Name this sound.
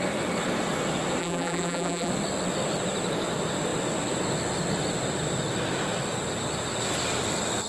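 insects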